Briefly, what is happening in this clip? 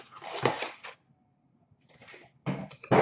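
Cardboard hockey-card blaster box being handled and torn open by hand: irregular short tearing, crinkling and knocking sounds.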